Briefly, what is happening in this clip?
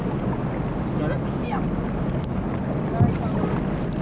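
A small open boat's motor idling steadily.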